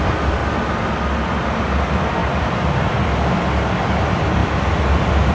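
Steady mechanical rumble and hiss with a low hum underneath, growing slightly stronger near the end.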